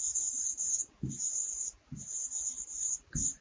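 A pen writing on a board: a run of faint, short scratchy strokes with brief gaps between them, as letters are written out.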